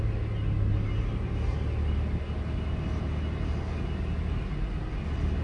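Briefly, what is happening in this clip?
Pickup truck's engine and drivetrain droning low as it drives slowly, heard from inside the cab.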